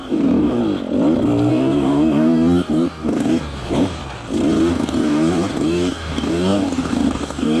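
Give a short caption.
KTM 150 XC-W single-cylinder two-stroke engine revving in repeated bursts under throttle, each one climbing in pitch and dropping back between shifts and throttle lifts.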